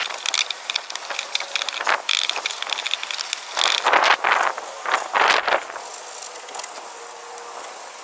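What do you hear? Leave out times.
Trigger spray bottle spritzing degreaser in short hissing bursts onto a plastic engine cover, mixed with a cloth rubbing over the plastic.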